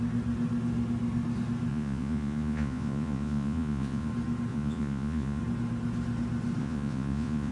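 Steady low machine drone of commercial kitchen equipment running, with a constant hum under it and a faint click about two and a half seconds in.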